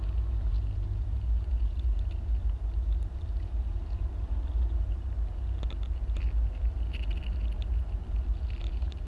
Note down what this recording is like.
recorded some big structure with contact mics and there were ants walking everywhere...and they...scream